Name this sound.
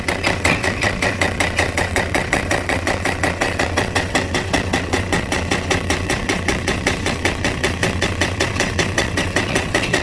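hydraulic hammer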